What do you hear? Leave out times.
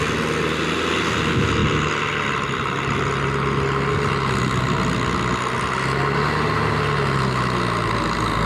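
Kubota M6040SU tractor's diesel engine running under load, its pitch rising and falling as it works through deep mud with a rotary tiller churning the soil.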